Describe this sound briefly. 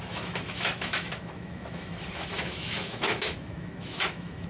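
Toshiba passenger elevator car travelling upward: a steady low hum inside the car, with scattered sharp clicks and knocks.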